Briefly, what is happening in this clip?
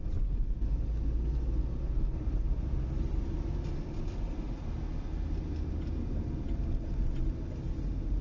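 Car on the move, heard from inside: a loud low rumble of engine and road noise that swells and eases, with the engine's pitch drifting up and down.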